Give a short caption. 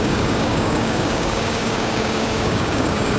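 Radio-controlled model aircraft's motor and propeller running steadily, heard from on board over a constant rush of air.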